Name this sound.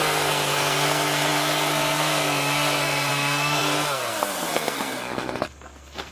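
chainsaw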